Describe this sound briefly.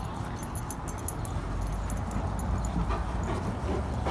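Irish setter puppies and adult setters playing on grass: scattered soft scuffles and small taps from their paws and bodies, with a low steady rumble underneath.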